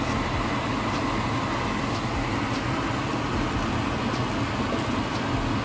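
Kitchen exhaust fan running steadily, with a few faint light taps as chopped mushrooms are tipped from a bowl into a pan.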